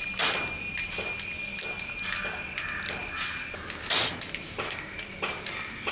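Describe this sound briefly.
Small irregular clicks and scrapes of a kitchen knife blade cutting and peeling the papery skins of shallots and garlic cloves held in the hand.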